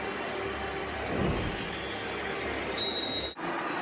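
Steady stadium crowd noise from a football broadcast, swelling briefly about one and a half seconds in. Near the end a short high-pitched tone sounds for about half a second, then the sound cuts off abruptly at an edit.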